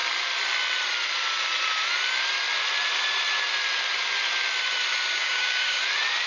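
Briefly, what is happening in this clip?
Power drill with a 3/16-inch bit drilling through a plastic medicine-container cap.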